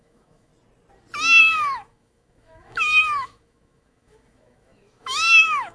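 A kitten meowing three times: short, high-pitched meows, each just over half a second long, rising slightly and then falling away at the end.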